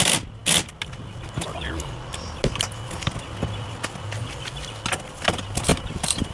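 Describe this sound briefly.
Hand tools clicking and knocking against the parts around a Kawasaki jet ski's handlebars as a corroded, stuck part is worked loose: irregular sharp clicks and taps.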